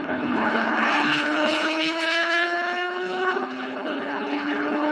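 Nissan Fairlady Z432 race car's S20 twin-cam straight-six running hard under acceleration, its note climbing steadily in pitch as it passes with a second classic race car close behind. About four seconds in, the note breaks briefly and then climbs again.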